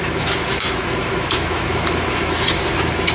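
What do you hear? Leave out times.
Metal cutlery clinking and tapping against ceramic bowls and dishes during a meal: a scatter of short sharp clicks.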